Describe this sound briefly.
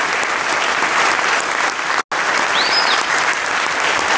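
Audience in a theatre applauding steadily, many hands clapping together.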